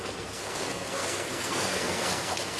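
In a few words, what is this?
motorboat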